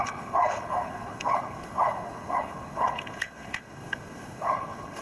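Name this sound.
animal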